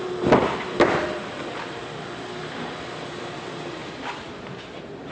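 Two sharp knocks about half a second in, then steady room noise, and a heavier thump near the end.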